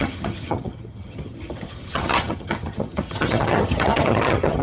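Large stiff paper shopping bag and box packaging being handled and pulled up, rustling and crinkling, with a few knocks. The handling gets busier in the second half.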